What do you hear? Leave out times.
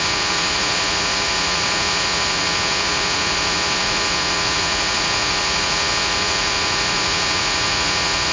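Steady electrical hum with an even hiss, unchanging and with no other sounds.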